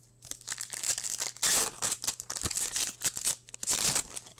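Crinkling and rustling of a foil hockey card pack wrapper handled by hand. It is dense and loud, starting about half a second in and dying away near the end.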